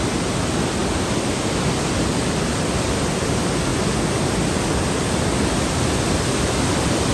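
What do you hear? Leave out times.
Mountain waterfall and the cascading stream below it: a steady, even rush of falling and tumbling water.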